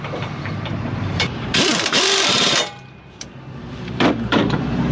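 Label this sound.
impact wrench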